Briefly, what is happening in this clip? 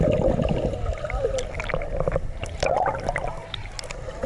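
Pool water heard underwater: muffled rushing, splashing and bubbling from swimmers kicking.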